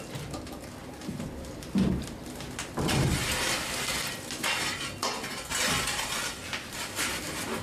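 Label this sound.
fire shovel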